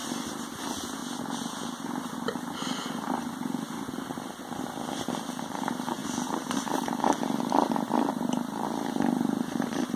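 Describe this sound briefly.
Ragdoll kitten purring steadily, with soft rustling of cloth as it burrows inside a sweatpant leg.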